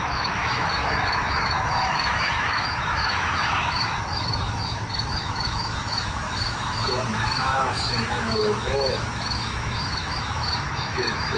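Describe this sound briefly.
Crickets chirping in a steady, evenly repeated rhythm.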